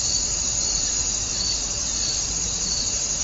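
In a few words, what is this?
insects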